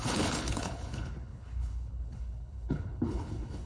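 Plastic bags of shredded cheese crinkling briefly as they are put down, followed by a couple of light knocks of groceries being handled.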